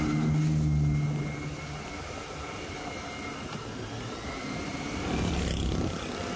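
Kawasaki Ninja ZX-25R's 250 cc inline-four engine running under way at low speed, heard from the rider's seat. It is louder for the first two seconds, then eases off, with a brief rush of noise about five and a half seconds in.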